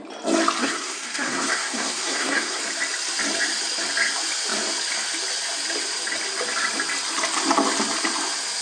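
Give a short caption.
Crane Plumbing Galaxy toilet flushing through a Mansfield tilt-type flush valve.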